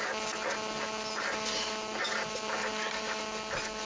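Light metallic clicks and taps as a nut is worked by hand on a stud of a UTB 650 tractor's wheel hub, over a steady hum that cuts off near the end.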